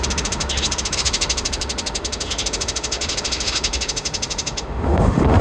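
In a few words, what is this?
wind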